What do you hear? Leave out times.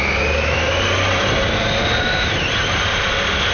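Triumph Tiger motorcycle engine on the move.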